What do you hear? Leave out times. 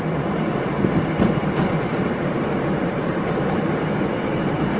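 Steady rumble and rattle inside the cabin of a Chevrolet Chevette being towed behind a pickup, with a few knocks and clunks.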